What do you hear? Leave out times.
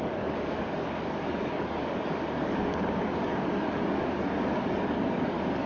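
Steady road and tyre noise with engine hum from a car cruising along an open road, heard from inside the cabin.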